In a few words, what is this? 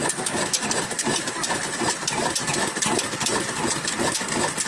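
diesel engine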